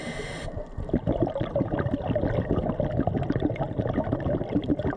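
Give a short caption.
Scuba diver breathing through a regulator underwater.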